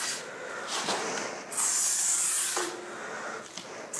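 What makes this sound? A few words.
spray paint can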